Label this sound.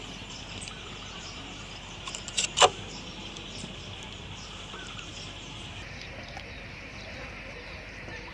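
ladle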